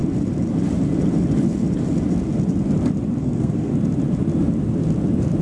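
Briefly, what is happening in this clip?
Jet airliner's engines and rolling wheels heard from inside the cabin during the takeoff run: a loud, steady, deep rumble.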